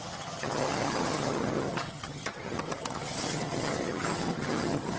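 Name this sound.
skateboard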